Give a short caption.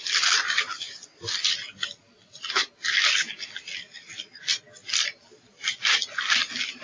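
Paper wrapper of a sterile glove pack rustling and crinkling as it is unfolded and opened out flat, in a string of short bursts with brief pauses.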